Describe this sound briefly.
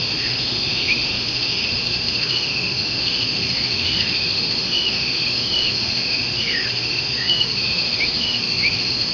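Steady high-pitched chorus of insects.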